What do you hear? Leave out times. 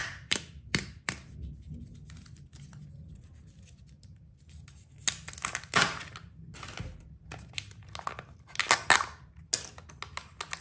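Kinder Joy egg being unwrapped and opened by hand: its foil wrapper crinkling and tearing, and the foil seal peeling off the plastic cream cup.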